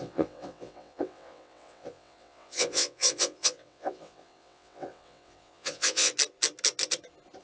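Hand-held pine boards knocking lightly as a side panel is fitted to a birdhouse, then two quick runs of sharp rubbing strokes across the wood, each lasting about a second.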